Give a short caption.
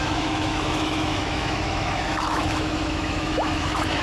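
Water sloshing and splashing around legs wading through shallow pond water, over a steady hum.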